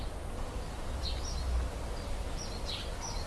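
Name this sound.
bird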